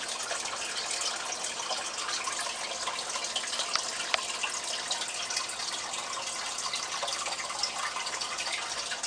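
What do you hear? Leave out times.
Aquarium water splashing and bubbling steadily at the surface, where a stream of water plunges in and drives a plume of bubbles down into the tank. A constant splashing hiss with fine bubbling ticks through it.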